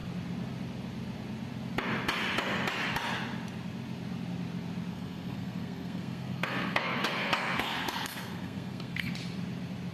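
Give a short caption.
Hand tools working a wooden frame joint.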